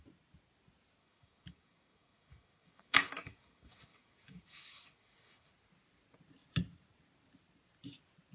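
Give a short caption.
Oiled 1200-grit stone on a guided-rod knife sharpener scraping along a thin paring-knife edge.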